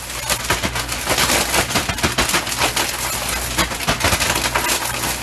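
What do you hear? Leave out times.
Plastic zip-top bag holding flour, cornmeal and seasonings being shaken to mix a fish breading: dense, irregular crinkling and rustling of the plastic, with the dry mix shifting inside.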